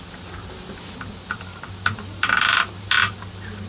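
A 3D-printed resin wax-removal screw being twisted into the wax-sealed ferrite core of a tube radio's IF transformer: a few faint ticks, then a short scraping creak about two and a half seconds in and a briefer one just after three seconds, as the tool bites through the wax.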